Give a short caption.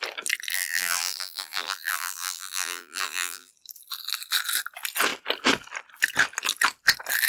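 Close-miked crunching and chewing of battered, deep-fried perilla tempura: a dense run of crisp crackles from bites, with chewing in between.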